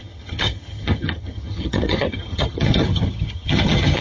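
RV bathroom door being opened: one sharp latch click about half a second in, then lighter clicks and knocks, and low thumps and rumble near the end.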